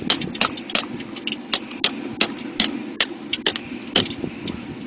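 Sharp, regular knocks, about two or three a second, stopping about four seconds in: a knife being struck through the hard bony shell of a boxfish to split it open.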